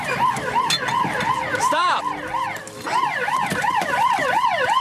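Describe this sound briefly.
Police siren in fast yelp mode.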